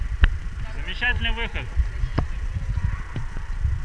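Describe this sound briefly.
Indoor futsal match in a gym: bursts of shouting from players and spectators, a few sharp knocks of the ball being kicked, and thudding of running feet on the wooden floor.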